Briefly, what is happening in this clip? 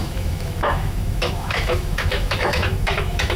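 Keystrokes on a Commodore 64 keyboard.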